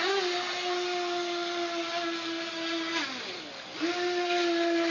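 Electric motor of a Hobbyking Serpent 2 Mini V-Hull RC racing boat running at a steady high-pitched whine. About three seconds in it drops in pitch and fades as the throttle is let off, then about four seconds in it comes straight back up to the same steady whine.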